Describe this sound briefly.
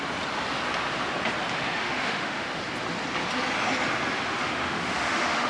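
Honda CB1100's air-cooled inline-four idling steadily through a Yoshimura titanium Cyclone exhaust.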